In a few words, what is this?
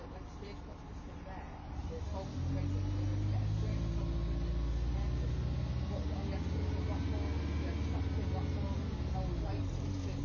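bus engine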